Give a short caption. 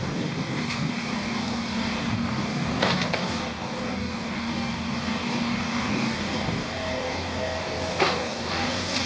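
Volvo 210 excavator's diesel engine running steadily under working load, with a higher whine coming and going as the boom moves.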